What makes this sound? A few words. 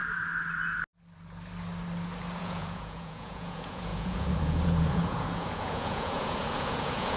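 insects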